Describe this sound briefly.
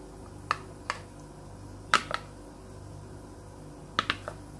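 A metal spoon knocking and scraping against a bowl as food is scooped out, in short sharp clicks: several single taps and two quick clusters. A low steady hum sits underneath.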